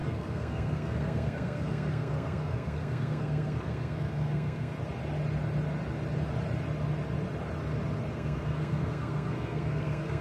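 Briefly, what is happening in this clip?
Steady low engine hum with a constant drone, running evenly throughout.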